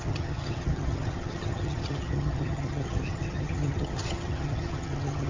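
Black marker on card stock: a few short, faint scratchy strokes, with soft irregular knocks and rubbing of hands on the paper and table, over a steady low hum.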